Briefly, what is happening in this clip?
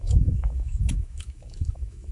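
Close-miked eating: people chewing and biting into fried catfish, with wet smacking and many short sharp clicks of spoons and a fork against a metal platter.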